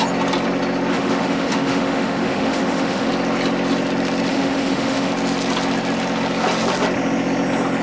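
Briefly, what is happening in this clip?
John Deere 1025R compact tractor's three-cylinder diesel running steadily while the 260 backhoe drags its bucket and scraper blade through landscape rock, with scattered faint clicks of stone.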